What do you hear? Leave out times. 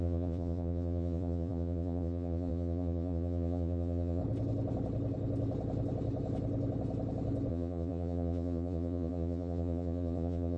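Ford 4.6 V8 cold-starting.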